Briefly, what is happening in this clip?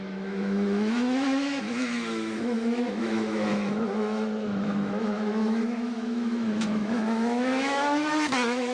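Racing car engines at full throttle on a hillclimb, each rising in pitch and dropping sharply at gear changes.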